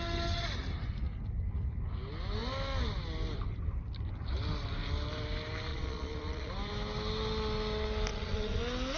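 Electric RC speedboat's motor whining. Its pitch drops and rises in steps as the throttle is eased and opened, with a quick up-and-down sweep about two and a half seconds in, over a steady low rumble.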